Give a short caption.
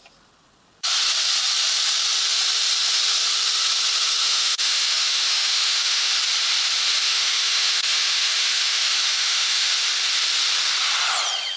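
A motor-driven workshop machine starts suddenly and runs with a steady high hiss.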